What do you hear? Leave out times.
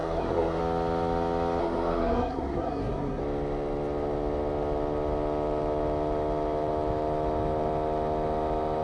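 2022 Yamaha YZF-R125's single-cylinder four-stroke engine running under way through a full Akrapovic exhaust system, loud and held at fairly steady revs.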